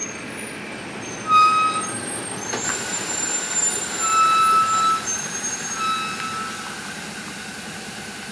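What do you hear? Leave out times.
A heavy multi-axle goods truck's engine running as it comes round a hill-road bend.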